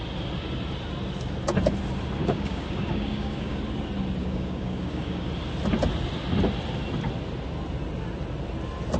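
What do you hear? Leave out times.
Inside a car standing at a red light: a steady low hum of the idling engine.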